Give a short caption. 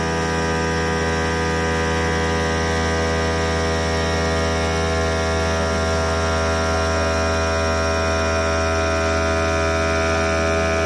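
CNC stone machine's spindle running steadily, its water-cooled tool grinding the edge of a round sink cutout in a stone slab: a loud, unchanging hum of many fixed tones over a hiss.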